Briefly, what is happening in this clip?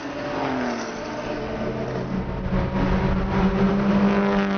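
Sports car engines at high revs on a race track. Their pitch climbs and drops sharply through gear changes several times as cars pass, with more than one car heard at once.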